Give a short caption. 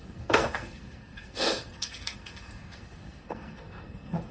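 A few light clicks and scrapes of plastic cistern parts being handled at a Geberit concealed cistern's service opening.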